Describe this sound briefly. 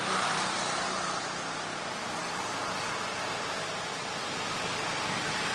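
Car on the move: steady engine hum and road noise, heard from inside the car.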